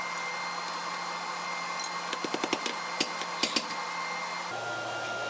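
A quick run of light metallic clinks, about ten in under two seconds, from tools and hot steel handled on a blacksmith's anvil, over the steady whir of a running forge.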